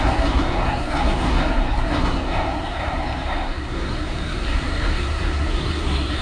Mingde St., Huatan Township - Near the railway
Near the railway, Bird call, Traffic sound, The train passes by
Huatan Township, Changhua County, Taiwan, March 2017